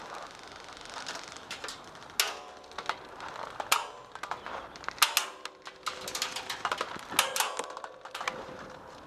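Airsoft gunfire: many irregular sharp snaps and cracks, with a few brief stretches of metallic ringing, as incoming suppressing fire strikes a tyre-and-barrel barricade.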